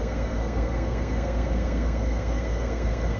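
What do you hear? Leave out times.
A train standing at a station platform, its engines and equipment running with a steady low rumble and hum.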